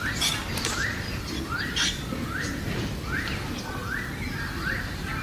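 A baby macaque making short squeals over and over, each rising in pitch and then levelling off, about one and a half a second, with a few faint clicks among them.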